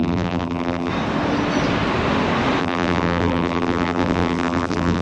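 Street traffic noise: a steady hum of vehicles going by, swelling as one passes through the middle and then easing off.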